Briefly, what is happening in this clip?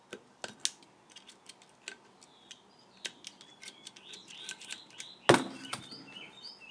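Scattered light metallic clicks and knocks of a steel Kohler flywheel being tilted, set back down and worked on against a steel workbench.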